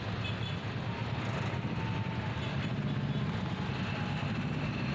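Vehicle engine running steadily, heard from on board: a constant low drone that keeps the same pitch throughout.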